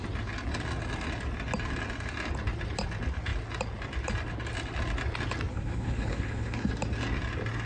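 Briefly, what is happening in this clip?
Riding noise from a bicycle on a tarmac lane: a low wind rumble on the microphone with scattered light clicks and rattles.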